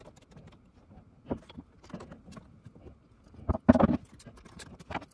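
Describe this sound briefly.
Scattered small clicks and light metallic rattles from an Aiwa AD-3150 cassette deck's transport mechanism as its parts are handled and worked on by hand, with a short cluster of louder knocks late on.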